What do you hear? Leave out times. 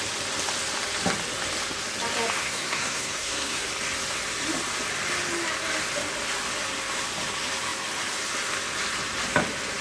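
Chicken skin sizzling as it fries in a nonstick pan, being stirred with a wooden spatula to render out its fat, with a couple of knocks of the spatula against the pan.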